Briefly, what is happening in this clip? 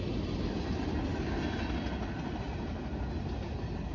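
Freight train cars rolling past: steel wheels running on the rails in a steady, continuous noise.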